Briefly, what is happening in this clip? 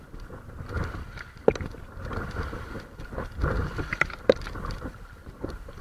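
Water splashing and sloshing against the bow of a paddled boat, surging with each paddle stroke, with a few sharp knocks.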